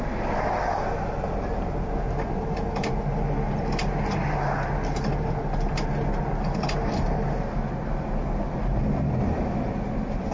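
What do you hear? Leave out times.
Cabin sound of a moving 1969 Ford Aero Willys: its inline-six engine and tyre/road noise run steadily, with a few light clicks.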